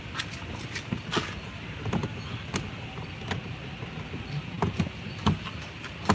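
Plastic clicks and knocks from a car's rear cargo trim cover over the jack and toolkit compartment as it is handled and pressed back into place. About ten separate knocks come at irregular intervals.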